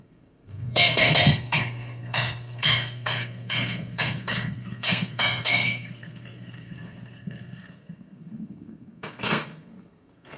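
Metal spoon clinking and scraping against a stainless steel mixing bowl as ground venison is stirred: about a dozen quick strikes, roughly three a second, then a pause and a single strike near the end.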